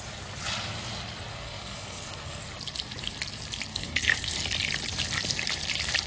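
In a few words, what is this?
frying food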